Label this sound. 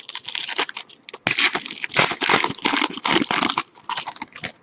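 card pack wrapper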